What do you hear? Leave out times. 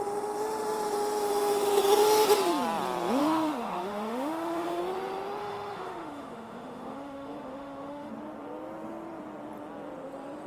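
Small engine running with a buzzing, wavering pitch.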